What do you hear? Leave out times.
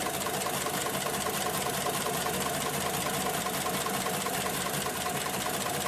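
Industrial programmable pattern sewing machine stitching through thick nylon safety-harness webbing, running steadily with a rapid, even needle rhythm.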